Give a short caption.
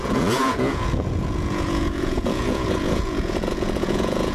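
Dirt bike engine heard from on board, revving up and falling back again and again as the bike rides a rough dirt trail and climbs a steep hill.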